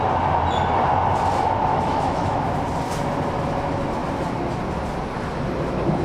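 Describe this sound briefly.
Running noise of a 500-series Shinkansen heard from inside the train: a steady rumble and rush, with a couple of brief faint squeals.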